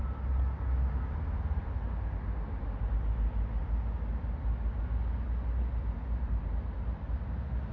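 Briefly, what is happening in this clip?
Steady low outdoor rumble with an even hiss over it and no distinct events, like distant town traffic or wind on the microphone.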